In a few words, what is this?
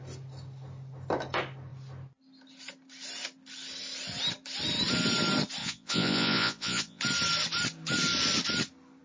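power tool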